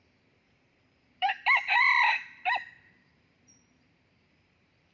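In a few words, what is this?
rooster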